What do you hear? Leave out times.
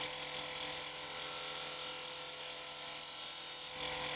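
Wood lathe running with a steady whine while a 3/8-inch beading and parting tool cuts the shoulders of a tenon on a small hard maple spindle, making a steady high hiss.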